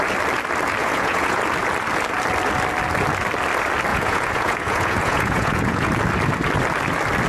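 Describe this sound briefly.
Large theatre audience applauding steadily, a dense, even clatter of many hands clapping.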